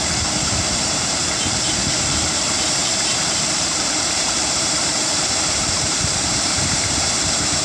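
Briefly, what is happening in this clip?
Paddlewheel aerators churning pond water.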